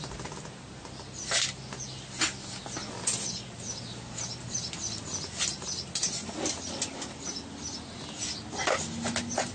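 A hand trowel scooping a sandy potting mix into a pot. Faint scattered ticks give way, from about eight and a half seconds in, to a quick run of sharp scrapes and knocks as the trowel works the soil against the pot.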